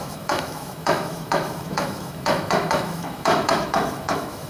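Marker pen writing on a whiteboard: a run of sharp, irregular clicks and taps, roughly three a second, as each stroke of the letters touches down.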